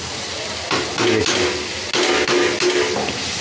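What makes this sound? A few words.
frying pan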